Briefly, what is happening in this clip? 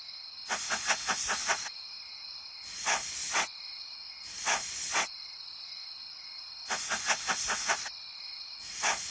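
Crickets chirping.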